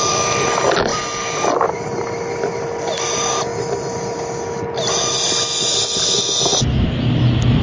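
Robotic pool cleaner's pump motor whirring with a steady whine, picked up underwater. About six and a half seconds in it changes to a lower hum, and there is a sharp click near the end.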